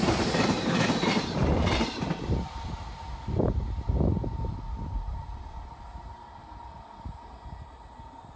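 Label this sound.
freight train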